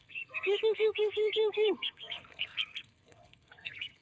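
A flock of month-old white super ducks (a Pekin-type meat breed) calling: a fast run of about a dozen quacks, some eight a second, starting about half a second in, then scattered higher, shorter peeps that thin out toward the end.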